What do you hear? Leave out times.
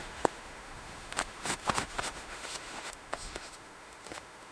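Campfire crackling with a steady hiss and sharp pops.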